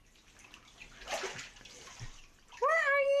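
Water sloshing in a bathtub full of ice water as a person lies back and sinks under the surface. Near the end, a loud, long, high-pitched vocal cry held on one pitch starts up.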